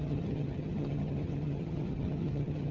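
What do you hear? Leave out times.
Steady cabin roar of an Airbus A320-family jet airliner during its descent, heard from a window seat over the wing: engine noise and rushing airflow, with a faint steady hum under it.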